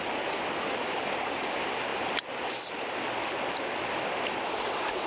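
Steady rushing of a fast-flowing river, broken by a short drop in level about two and a half seconds in.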